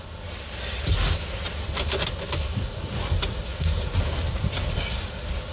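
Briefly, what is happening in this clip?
Scattered light clicks and clinks of a T25 Torx driver and hands working the screws and trim at a car's steering column, over a steady low hum.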